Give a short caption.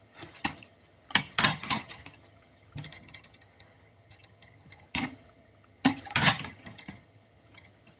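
Hard plastic parts of a Duux ultrasonic humidifier knocking and clicking as they are handled and fitted together. The sound is a series of sharp knocks, some in quick clusters of two or three.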